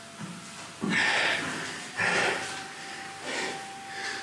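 A man breathing hard after a round of high-intensity exercise, with short heavy exhales about a second apart as he recovers.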